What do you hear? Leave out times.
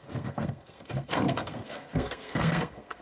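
Knocks and clatter from handling hoses and fittings inside a boat's cramped head compartment.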